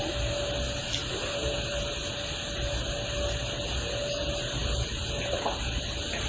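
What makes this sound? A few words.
hum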